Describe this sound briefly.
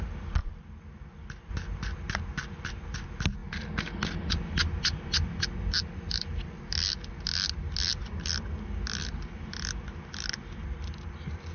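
Lew's Custom Pro baitcasting reel's star drag clicking as it is turned down on the handle shaft.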